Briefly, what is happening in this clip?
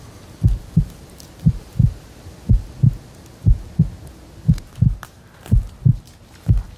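Slow heartbeat.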